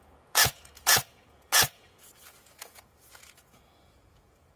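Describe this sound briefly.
Double Eagle M904E airsoft electric rifle firing single shots.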